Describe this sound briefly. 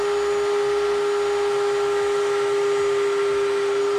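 Table-mounted router running at full speed with a steady high whine while a board's edge is fed against the starting pin into a bearing-guided decorative edge bit.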